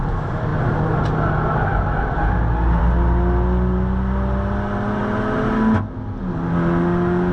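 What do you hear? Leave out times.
Seat Leon Cupra 280 ST's turbocharged 2.0-litre four-cylinder engine, with a custom exhaust, heard from inside the cabin pulling hard at high speed, its pitch climbing slowly.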